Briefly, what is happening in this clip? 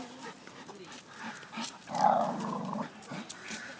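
Dogs play-growling while tugging on a stick between them.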